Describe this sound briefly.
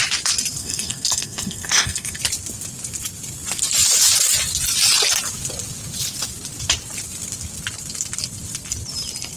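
Irregular sharp snaps and crackles of dry leaf litter and cut bamboo, with a few longer crackling stretches.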